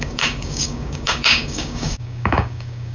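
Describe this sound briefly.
Neck joints cracking as the head is twisted by hand against the chin: a series of sharp pops, some in quick pairs.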